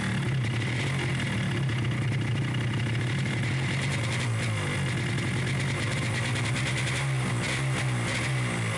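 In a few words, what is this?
motorcycle engine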